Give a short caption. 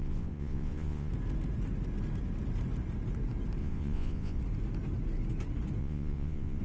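Cabin noise of a Boeing 767-300 airliner landing: a steady, loud rumble of engines and airflow.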